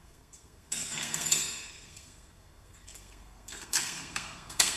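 Small steel discs being handled and fitted onto the arbor of a circular saw blade sharpening machine: a scraping metal clatter about a second in, then a few sharp metal clicks and knocks near four to five seconds in.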